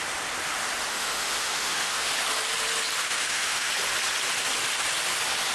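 Water from a boulder waterfall splashing over rocks: a steady hiss that swells a little in the middle.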